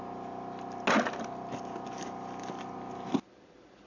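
A single sharp knock about a second in, over a steady hum that cuts off abruptly near the end.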